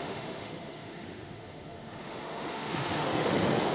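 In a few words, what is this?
ocean waves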